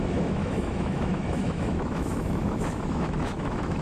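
Pakistan Railways passenger train running at speed, heard from on board: a steady rumble of wheels on rail with wind rushing over the microphone. A few sharp clicks come in the second half.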